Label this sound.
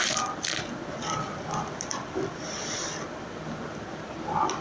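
paper squishy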